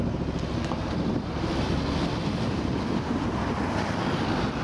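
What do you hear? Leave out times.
Chinook tandem-rotor helicopter flying past: a steady, rapid thudding from its rotor blades.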